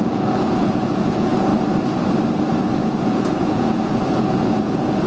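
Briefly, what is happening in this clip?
Steady in-cabin drone of a Boeing 747-400 in flight, heard from a seat over the wing: its General Electric CF6-80C2 turbofans and the airflow along the fuselage, with a constant mid-pitched hum held above the roar.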